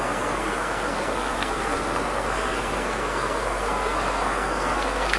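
Steady rushing wind on the microphone, with a few faint ticks.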